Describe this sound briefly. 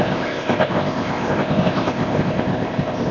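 Freight-train diesel locomotive's multi-chime air horn blowing for the grade crossing.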